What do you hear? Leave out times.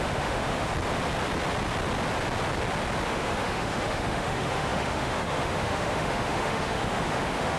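Steady rush of airflow buffeting a wing-mounted camera on an electric airplane in flight, a loud, even wind noise with no clear motor or propeller tone.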